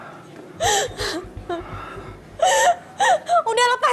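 A woman crying out in distress, a few short gasping wails with sliding pitch, and voices starting up near the end.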